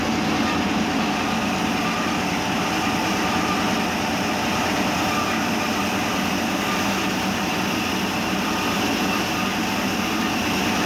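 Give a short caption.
Cotton ginning machine running steadily, a constant mechanical drone with steady humming tones from its engine drive and rollers.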